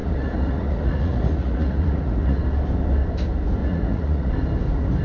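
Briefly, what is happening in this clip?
Steady low rumble of an Amtrak Northeast Regional passenger train heard from inside the train.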